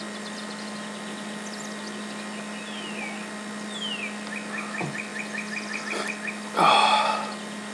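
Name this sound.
breathing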